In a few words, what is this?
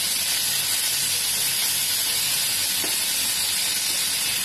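sizzler plate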